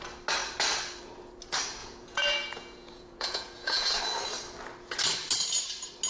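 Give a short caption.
Steel rail sections of a Genie belt-drive garage door opener being slid and snapped together, with irregular metal clanks, rattles and short scrapes, some ringing briefly.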